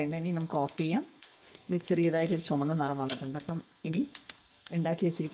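A woman talking, with faint, sparse crackles behind her voice from a pan of fried tempering sizzling on the stove.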